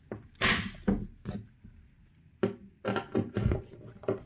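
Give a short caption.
Small metal connecting fittings being handled and turned with a hand screwdriver in the wooden panels of an IKEA PAX wardrobe: irregular clicks, knocks and scrapes of metal on wood.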